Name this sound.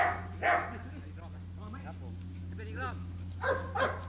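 dog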